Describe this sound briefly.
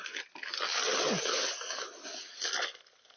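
Dry Quikrete high-strength concrete mix pouring and sliding out of an 80-pound paper bag into a plastic mixing tray.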